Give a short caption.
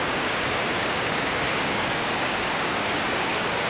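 Steady rushing airflow noise over an exterior camera on the wing of a light propeller aircraft in flight, even and unchanging, with no distinct engine note standing out.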